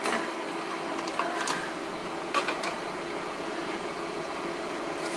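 A steady hum from a running kitchen appliance, under light clicks and taps of a plastic food container and a ceramic bowl being handled; one sharper tap comes about two and a half seconds in.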